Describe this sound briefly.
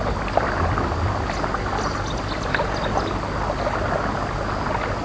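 Kayak paddling: paddle blades dipping and splashing in the water in an uneven rhythm, with a few light knocks.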